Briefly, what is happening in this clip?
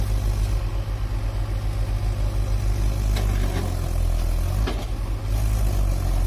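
Diesel engines of a JCB backhoe loader and a farm tractor running steadily with a low pulsing throb.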